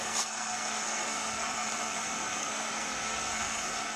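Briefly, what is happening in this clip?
Battery-powered electric blower running steadily, a constant motor hum with air rushing through the pipe into the burning charcoal of a pit forge to bring it up to forging heat.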